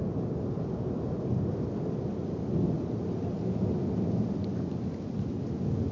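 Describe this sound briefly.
A long clap of thunder.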